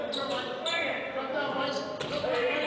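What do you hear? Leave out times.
Basketball game sound in a large gym: unintelligible voices of players and onlookers.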